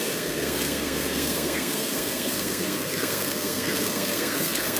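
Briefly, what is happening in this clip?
Water poured in a steady stream from a steel mug into a steel kadai holding ghee, a continuous splashing noise.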